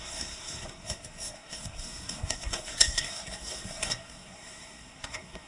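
Screwdriver turning out a long screw from a metal avionics module: low scraping and rubbing with small metallic clicks, and one sharper click about three seconds in.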